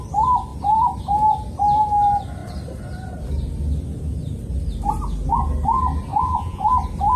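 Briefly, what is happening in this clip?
Caged Bangkok-type zebra dove (perkutut) cooing: four phrases of rapid, evenly spaced notes, the longer phrases with about a dozen notes, each ending on a lower, drawn-out note. Faint chirps of other small birds sound in the background.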